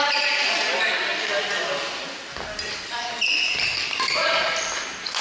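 Busy sports hall during badminton play: voices carrying in the echoing room, short high squeaks of shoes on the wooden court floor, and a sharp racket-on-shuttlecock hit about five seconds in.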